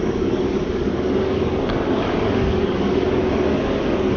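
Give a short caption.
Off-road 4x4's engine held at high revs under load, pushing for traction on a slippery muddy climb. The sound is steady and loud, its pitch wavering a little.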